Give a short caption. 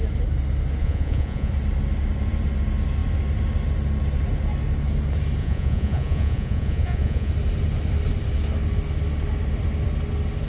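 Steady low drone of a bus's engine and road noise heard from inside the cabin while it drives.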